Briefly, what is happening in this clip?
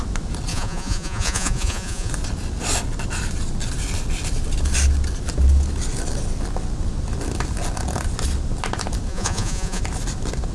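A sheet of printed paper being folded and creased by hand for origami: scattered crinkles, scrapes and short clicks of paper and fingertips, over a low steady hum.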